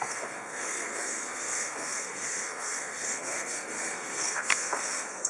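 Damp cloth rag rubbed back and forth over polyurethane-sealed silk on a sheet of glass, a steady swishing in repeated strokes, wetting the surface so the silk will peel off the glass. A single sharp click about four and a half seconds in.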